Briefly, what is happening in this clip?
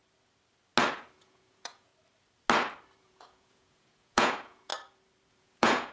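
Rubber mallet striking the back of a ball peen hammer held against an aluminum fender panel on a sandbag.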